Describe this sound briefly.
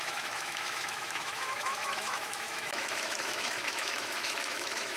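Curry simmering and bubbling in a large metal wok with a steady hiss.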